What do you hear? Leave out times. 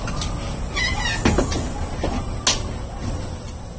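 Outdoor ambience of several small birds chirping and calling, with a few sharp clicks, the loudest late on, over a low rumble.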